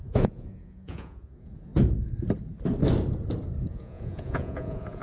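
Pro scooter rolling over skatepark concrete and ramps, its wheels rumbling with several sharp knocks as they clack over joints, a metal plate and ramp edges; the loudest knocks come right at the start and about half a second in.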